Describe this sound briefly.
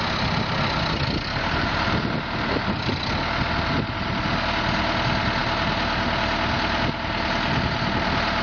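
Case 580 Super L backhoe's four-cylinder turbo diesel engine idling steadily.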